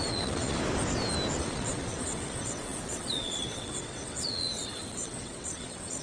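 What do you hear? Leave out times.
Outdoor ambience.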